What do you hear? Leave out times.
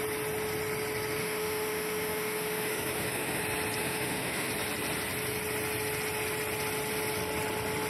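Shop vac running steadily and kind of loud, a constant hiss of rushing air with a steady motor whine that holds one pitch throughout. Its suction is driving a LEGO one-cylinder oscillating vacuum engine.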